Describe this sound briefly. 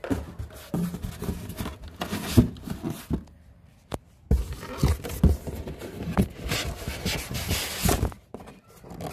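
Cardboard box and white foam packing being handled.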